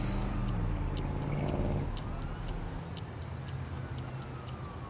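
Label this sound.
siren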